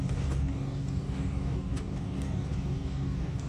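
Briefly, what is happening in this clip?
A steady low mechanical hum and rumble, with a few faint clicks.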